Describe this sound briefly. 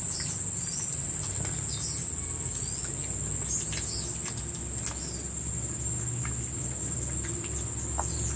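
A steady, high-pitched insect drone, with short bird chirps scattered throughout.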